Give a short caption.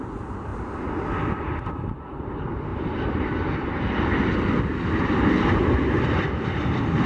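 Boeing 737 jet airliner on final approach.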